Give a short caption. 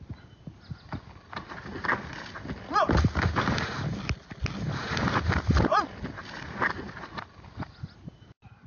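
A mountain unicycle's tyre and frame knocking and scraping as it is ridden and hopped down a rock slab.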